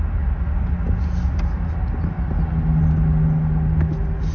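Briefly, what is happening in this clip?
Car driving on city streets: a steady low engine and road rumble.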